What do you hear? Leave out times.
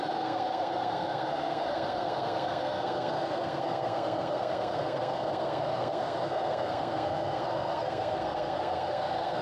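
Hand-held hair dryer running steadily on its low, warm-or-cool setting, blowing air into a basket of lit charcoal briquettes to fan the small fire up. An even rushing with a faint steady whine.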